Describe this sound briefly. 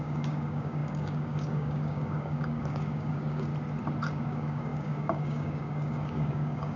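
Eating by hand from a plate: fingers picking up fish and rice, chewing and small clicks of food and dishware.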